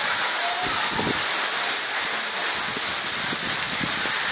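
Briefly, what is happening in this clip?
Rain falling steadily: a dense, even hiss with no let-up, and a few brief low rumbles now and then.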